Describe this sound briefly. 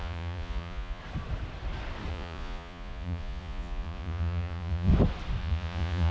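Wind buffeting the microphone in uneven gusts, over a steady hiss of small waves washing onto a sandy shore.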